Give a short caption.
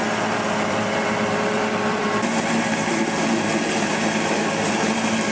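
Machinery running steadily with a high whine over a dense mechanical din.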